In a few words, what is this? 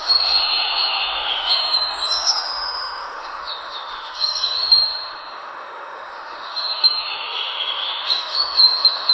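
bird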